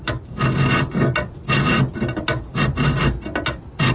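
Bastard file rasping back and forth on the edge of a metal enlarger negative carrier clamped in a saw vise, widening the frame opening. The strokes come in a steady rhythm, about two or three a second.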